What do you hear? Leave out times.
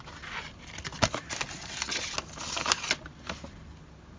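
Soft paper rustling and crinkling as small paper inserts are drawn from an envelope and a folded printed sheet is opened out, with a couple of sharp crackles.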